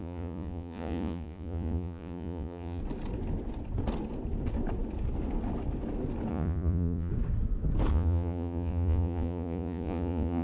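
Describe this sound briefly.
Forme electric mountain bike ridden over a rough trail: wind rushes on the microphone, with a steady run of knocks and rattles from the bike and its tyres on the ground.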